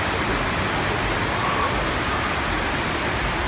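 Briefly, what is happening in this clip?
Shallow creek water rushing steadily over rock ledges and small cascades.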